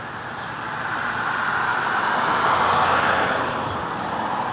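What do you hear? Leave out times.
A car passing on the street.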